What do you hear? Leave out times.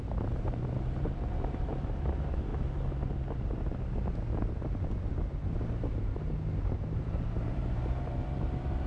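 Motorbike engine running on the move, its pitch rising and falling repeatedly as the throttle opens and closes, under a steady rush of wind over the microphone.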